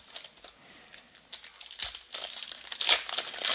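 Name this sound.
card pack wrapper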